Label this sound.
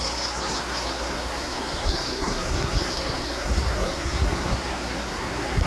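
bird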